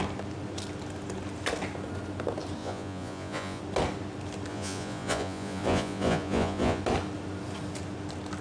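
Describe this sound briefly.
Eggs being cracked one after another against the rim of a plastic measuring jug: sharp, irregular taps of shell.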